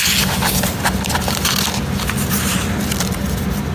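Pages of a handmade paper journal being turned and handled: a short paper rustle at the start, then a few light taps and flicks of paper, the sharpest a little under two seconds in. A low steady hum runs underneath.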